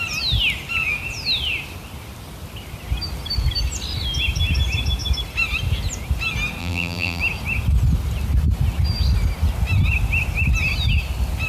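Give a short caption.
Several wild birds calling and singing: long runs of quick repeated chirps, sharp falling whistles and short trills. Gusts of wind rumble on the microphone underneath and make the loudest moments.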